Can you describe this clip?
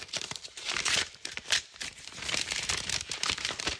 Sound effects > Objects / House appliances
Opening Envelope Letter Mail
Standard business envelope being opened, and then enclosed paper document removed, unfolded, and ultimately crumpled up.